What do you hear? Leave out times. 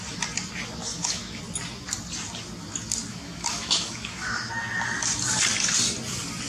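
Macaque biting and chewing a piece of fruit: irregular wet crunches and smacking clicks.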